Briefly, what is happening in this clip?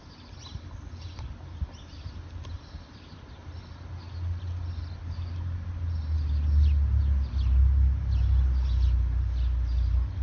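German Shepherd puppy chewing and gnawing a raw whole chicken.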